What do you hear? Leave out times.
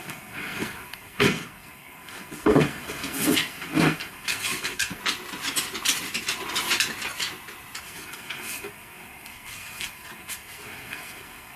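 Handling noise of a handmade wooden buck saw: the wooden frame bars knocking and clattering together as the saw is worked and folded.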